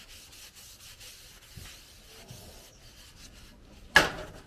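Cloth rubbing wax into a wooden axe handle, a faint, steady scrubbing. Near the end come three short, louder noises, the first the loudest.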